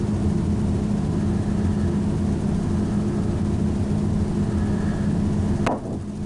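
Steady low background hum in a small room, with one sharp click about five and a half seconds in, after which the hum briefly drops.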